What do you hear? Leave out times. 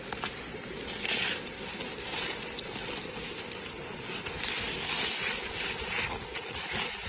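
Sharp cracks and crunching as stones are lifted off hot coals and a baked clay crust is broken open by hand, over the steady rush of a small creek waterfall.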